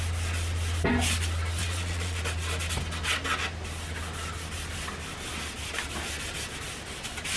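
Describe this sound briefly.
A cloth pad rubbing stain into a bare wooden radio cabinet.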